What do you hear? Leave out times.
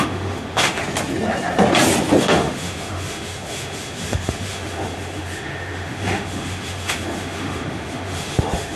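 Protective wrapping being pulled off a metal cover plate by hand.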